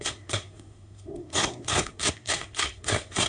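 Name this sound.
knife scraping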